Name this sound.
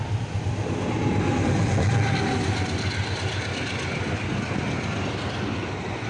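train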